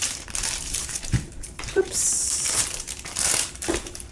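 Clear plastic sleeve of a diamond painting canvas crinkling irregularly as hands press and bend the canvas flat to straighten out a bend in it.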